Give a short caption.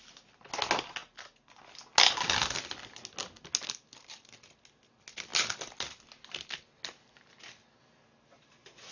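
Plastic cling film being peeled and pulled off a disposable plastic takeout tray, crinkling and crackling in irregular bursts.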